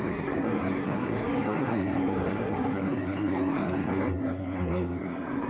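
Hyundai Tucson driving at highway speed: steady tyre, wind and engine noise. A deeper rumble comes in for about a second, a little past three and a half seconds in.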